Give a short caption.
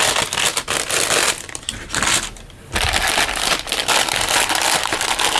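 A striped paper gift bag crinkling as it is handled, folded and opened by hand.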